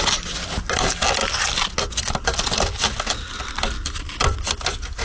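Crinkling and rustling of crumpled wrapping material being handled, with scattered light clicks and knocks.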